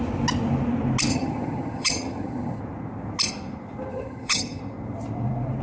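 Rainbow lorikeet giving five short, shrill screeches at uneven gaps, the loudest about two seconds in, over a low steady hum.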